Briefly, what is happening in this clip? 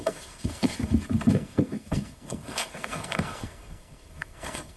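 Kittens' paws pattering and scrabbling on a cardboard cat house.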